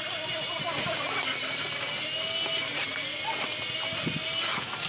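A steady high-pitched buzzing drone that stops abruptly about four and a half seconds in. Under it, a few faint clicks and scrapes of a mason's trowel working mortar on clay roof tiles.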